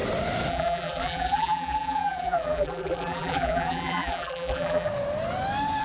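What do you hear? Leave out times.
Brushless motors and propellers of an iFlight Nazgul 5 FPV quadcopter, heard from the onboard GoPro, whining in a tone that rises and falls with the throttle over a rush of wind.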